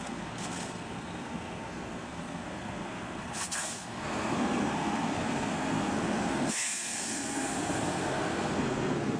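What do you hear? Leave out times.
Mack LEU garbage truck with a McNeilus Contender front-loader body running its diesel engine.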